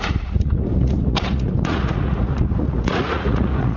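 Alamo Fireworks 'War Hammer' chrysanthemum aerial shell tubes firing: several sharp bangs of shells launching and bursting, the later ones trailed by a hiss of burning stars. A steady low rumble of strong wind on the microphone runs underneath.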